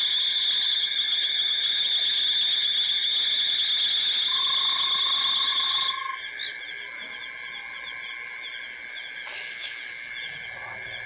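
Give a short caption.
Night chorus of insects and frogs at a waterhole: a loud, steady, high shrill of calling insects.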